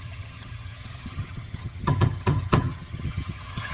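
A wooden spoon knocking against a stainless steel sauté pan about four times in quick succession, a little over two seconds in, as fish bones, onions and herbs are stirred. A low steady hum sits underneath.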